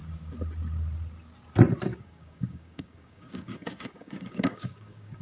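Kitchen knife and food handled on a wooden cutting board: a sharp knock about one and a half seconds in, then scattered light taps and clicks as the knife cuts into a sausage.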